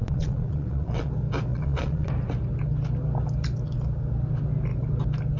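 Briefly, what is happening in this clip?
Someone chewing and biting crunchy food close to the microphone, small crunches scattered irregularly throughout, over a steady low hum.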